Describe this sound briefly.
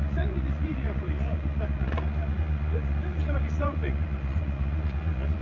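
Motorcycle engine idling steadily, with faint distant voices over it.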